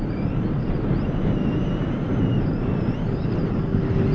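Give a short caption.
Audi RS Q e-tron electric-drive rally car running over sand dunes.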